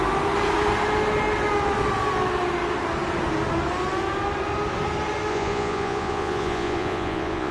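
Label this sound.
siren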